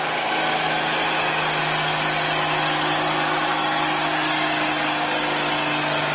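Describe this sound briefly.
Diesel engine of a heavy tanker truck working hard as it pulls slowly past.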